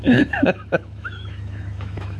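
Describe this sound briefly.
A man and a woman laughing in short, broken bursts and breathy chuckles, over a steady low hum.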